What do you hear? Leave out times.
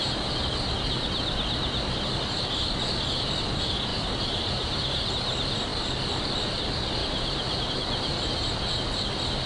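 A chorus of night insects: a steady, shrill, finely pulsing trill.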